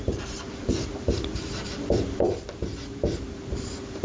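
Marker pen writing on a whiteboard: a run of short, irregular strokes and taps as a word is written out.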